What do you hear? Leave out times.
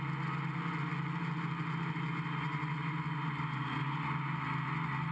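Gaui 500X quadcopter's motors and propellers, recorded from on board, buzzing steadily in flight with a strong steady pitch that wavers slightly as the throttle changes.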